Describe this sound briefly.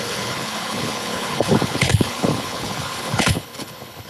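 Nail gun firing nails into solid wood boards.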